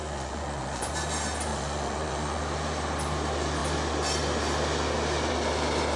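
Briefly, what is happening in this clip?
Passenger train of LHB coaches rolling slowly past.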